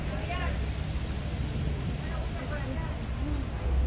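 A crowd of people talking outdoors, several voices overlapping, over a steady low rumble.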